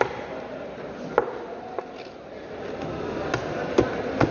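Large knife chopping through raw trevally onto a wooden chopping board: about six sharp chops at uneven intervals, the loudest near the end.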